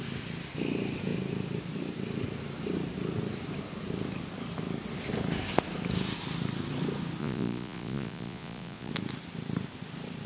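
Domestic cat purring softly and steadily while being stroked, a continuous low pulsing rumble. A single brief click sounds a little before six seconds in.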